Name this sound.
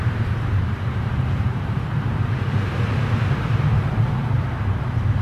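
wind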